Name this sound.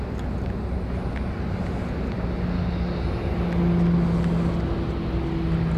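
engine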